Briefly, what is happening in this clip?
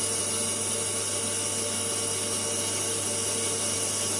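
Brother HS300 wire EDM running its finishing cut: a steady machine hum and hiss.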